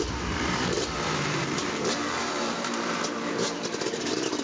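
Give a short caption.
Honda CRF four-stroke motocross bike engine revving up and down repeatedly, with occasional sharp clicks between the revs.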